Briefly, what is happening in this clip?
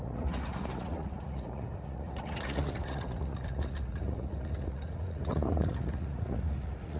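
Wind rushing over the microphone during a chairlift ride, over a steady low rumble.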